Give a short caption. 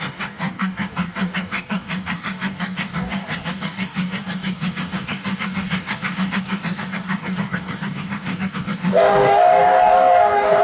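4-8-0 steam locomotive T251 working toward and past the listener, its rapid, even exhaust beats growing steadily louder.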